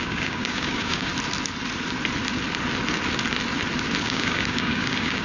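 Open wood fire crackling, with sharp pops at irregular intervals.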